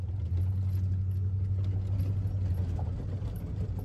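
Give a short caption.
A van driving slowly on a wet gravel road, heard from inside the cab: a steady low engine and road drone.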